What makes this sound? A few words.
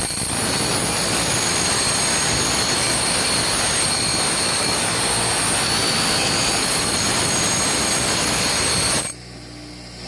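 bench grinder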